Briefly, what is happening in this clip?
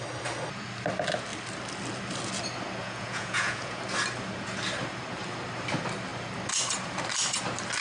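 Kitchen scissors snipping kimchi in a glass bowl: a quick run of sharp snips.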